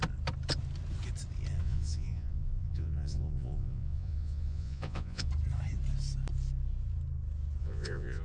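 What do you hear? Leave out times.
Steady low rumble of a 2019 Toyota Corolla hatchback heard from inside the cabin, road and engine noise while it is driven, with a few scattered sharp clicks.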